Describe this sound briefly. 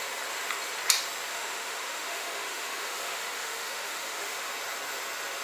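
Blowtorch flame hissing steadily against the hot cylinder of a Stirling engine, with the engine's crank linkage and flywheel running.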